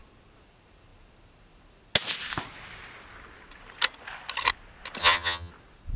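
A single shot from a Ruger American Gen II bolt-action rifle in .223 Remington, loud and sharp with a short echo. About two seconds later comes a quick run of sharp metallic clicks as the bolt is worked to eject the case and chamber the next round, then a few low thumps.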